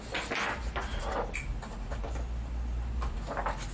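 Short rustles and light knocks of things being handled at a table, including a sheet of paper, the sharpest about half a second in. Underneath runs a steady low rumble, which she takes for a loud car stereo outside.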